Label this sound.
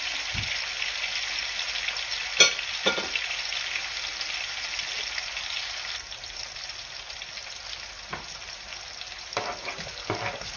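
frying pan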